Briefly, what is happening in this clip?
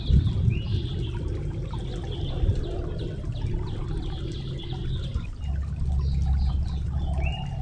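Shallow stream trickling over rocks, with birds chirping in quick runs of short downward-sliding notes.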